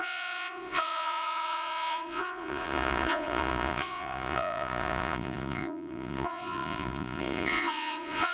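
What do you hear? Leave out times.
A rapid succession of two-tone train horn blasts from British trains, mostly short high–low pairs sounded one after another.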